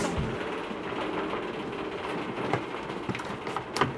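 Hand-cranked mobile library shelving being wound along its rails: a steady mechanical noise with scattered clicks from the crank and gearing.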